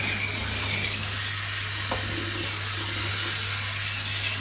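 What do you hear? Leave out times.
Garden hose spray head spraying water onto a plant's root ball to rinse off the peat substrate, a steady hiss.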